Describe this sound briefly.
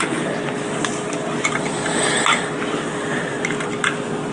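Small screwdriver clicking and scraping on the screw and plastic body of a battery-operated Thomas the Tank Engine toy as the battery-compartment screw is worked loose: a handful of light clicks.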